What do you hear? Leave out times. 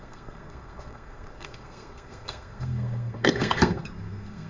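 Kitchen prep on a wooden cutting board: scattered knocks and utensil clatter.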